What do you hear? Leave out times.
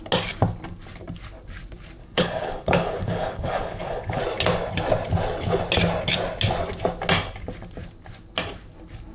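Chopped vegetable salad being stirred in a bowl with a spoon: irregular clicks and knocks of the spoon against the bowl over the wet rustle of the vegetables.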